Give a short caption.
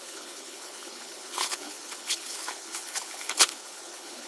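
Scattered soft scuffs, rustles and sharp clicks of a 45 mil EPDM rubber pond liner being unfolded and dragged across a concrete patio, with footsteps, over a faint steady background hum.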